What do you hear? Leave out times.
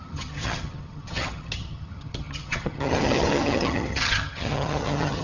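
Sheet of paint protection film being handled and unrolled.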